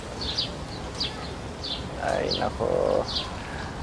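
Small birds chirping in short, high notes repeated about every half second to a second. About two seconds in there is a lower, muffled sound lasting about a second.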